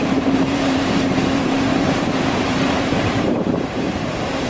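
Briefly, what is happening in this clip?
Hellenic Seaways ferry Nissos Rodos under way close by: its engines give a steady hum over a continuous rush of water churned up by the hull and wake.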